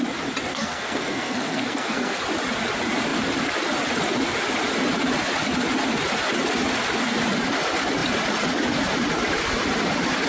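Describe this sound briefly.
Steady rush of a small flowing stream.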